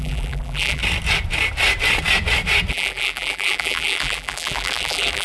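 A hand saw cutting wood in quick, rhythmic back-and-forth strokes, starting about half a second in.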